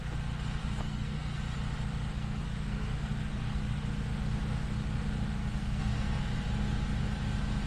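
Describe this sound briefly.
A small engine running steadily with a low, pulsing hum.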